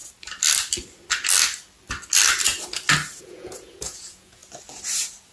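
Paper being handled: sheets of patterned paper and card sliding and rustling, in about five short scrapes and crinkles spread over a few seconds.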